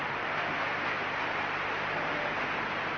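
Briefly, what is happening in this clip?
Opera house audience applauding steadily, a dense even clapping.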